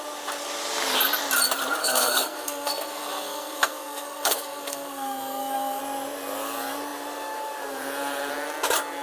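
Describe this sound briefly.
Caterpillar 320 hydraulic excavator's diesel engine running under load with a whining drone that rises and falls in pitch as the machine tracks and moves its boom, with sharp metal clanks and knocks scattered throughout.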